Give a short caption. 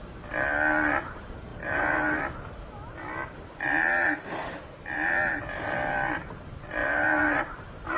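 Tamaraw (Mindoro dwarf buffalo) calls.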